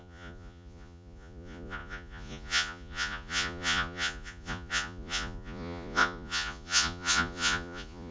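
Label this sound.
ratchet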